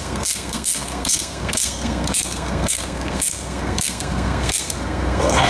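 Small ratchet with a 7 mm socket clicking in short strokes, about two a second, as it winds a worm-drive hose clamp on a go-kart coolant hose tight. The strokes slow a little toward the end.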